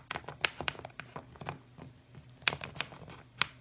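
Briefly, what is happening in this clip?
Plastic Littlest Pet Shop toy figure hopped along a play-set floor by hand, its feet striking the surface in a quick, irregular run of light taps and thunks, over a faint steady hum.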